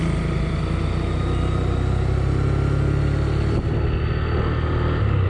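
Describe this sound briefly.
Motorcycle engine running steadily at road speed with wind and road noise, heard from the rider's seat.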